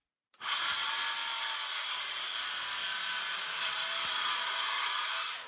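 Handheld circular saw ripping through a sheet of plywood: it starts under half a second in, cuts at a steady pitch and level, and stops near the end with a short wind-down.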